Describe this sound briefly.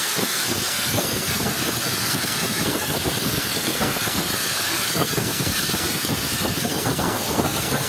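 Steady, dense hiss of heavy rain with wind buffeting the microphone.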